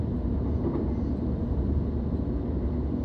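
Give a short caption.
Steady running noise of an electric suburban train heard from inside the carriage while under way: a low, even rumble of wheels on the rails.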